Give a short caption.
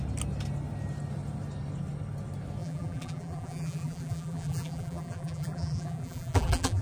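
Tram running along its rails, heard from inside: a steady low hum over wheel-on-rail rumble.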